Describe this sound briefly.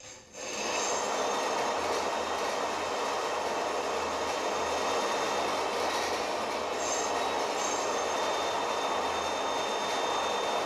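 48V 1000W electric-bicycle hub motor running under throttle and spinning its wheel.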